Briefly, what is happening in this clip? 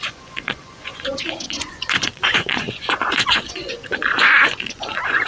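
Newborn English Bulldog puppies nursing: many faint wet suckling smacks and clicks, with a few short puppy squeaks.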